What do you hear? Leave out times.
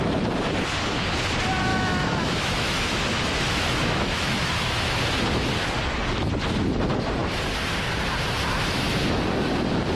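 Strong, steady wind rushing across a camera microphone as a tandem skydiving pair falls through the air.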